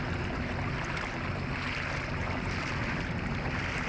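Small boat under way on calm water: a steady low motor hum beneath the wash of water along the hull and wind buffeting the microphone.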